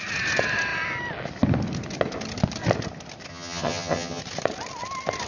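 Ground fountain firework spraying sparks, crackling with many sharp pops scattered irregularly throughout.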